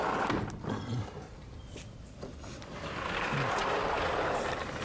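Sliding chalkboard panels being pushed along their tracks: a scraping rumble, with a sharp knock about half a second in, and a second longer slide near the end.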